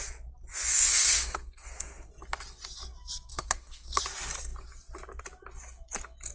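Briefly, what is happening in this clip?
Thin metal pry tool scraping and clicking along the edge of a laptop's plastic screen bezel as it is worked under the bezel to cut through and separate the adhesive tape. Many small clicks and ticks with three longer scraping rasps.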